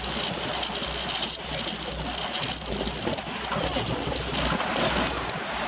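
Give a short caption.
Steady rush of wind buffeting a bike-mounted camera's microphone, mixed with road noise, while riding at racing speed in a pack of road cyclists.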